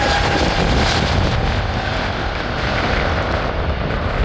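Twin-engine Airbus A320-family jet airliner taking off at full thrust: a steady jet roar with a whine that falls slightly in pitch and fades out about one and a half seconds in, the roar slowly dropping as the aircraft climbs away.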